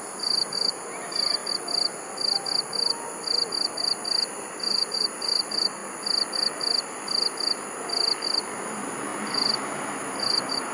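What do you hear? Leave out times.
Crickets chirping.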